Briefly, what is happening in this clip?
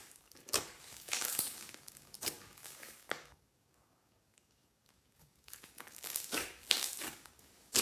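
Hands squeezing and stretching glittery green slime full of small beads, making sticky crackling and sharp popping sounds.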